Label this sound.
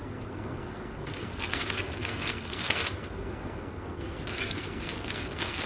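plastic bag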